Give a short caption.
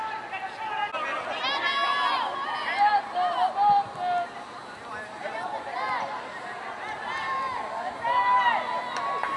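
Voices calling and shouting across a soccer field.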